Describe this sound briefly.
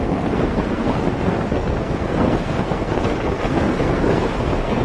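Wind buffeting the microphone of a camera on a moving vehicle: a loud, steady low rushing noise without a break.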